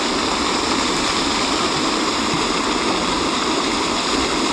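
Steady rushing and splashing of the pond's fountain aerator spraying water, an even noise with no separate events.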